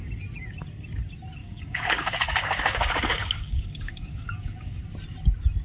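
Shallow paddy-field water splashing and trickling for about a second and a half, starting about two seconds in, over a low steady rumble, with a dull thump near the end.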